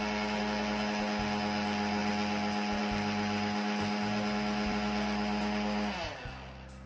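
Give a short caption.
Mixer grinder motor running at full speed with a steady whine, blending a jar of soy milk and cocoa.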